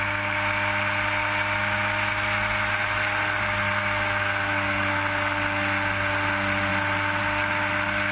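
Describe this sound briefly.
Radio-control Trojan T-28 model airplane's motor running at a nearly steady pitch in flight, with a rushing hiss of air over the onboard camera's microphone.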